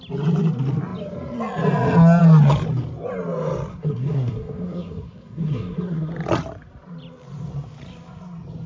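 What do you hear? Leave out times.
Lionesses snarling and growling at each other in a fight.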